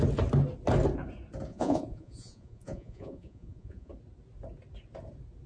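Books and papers handled and knocked on a desk in a search for a phone, with a few loud knocks in the first two seconds, then faint scattered clicks.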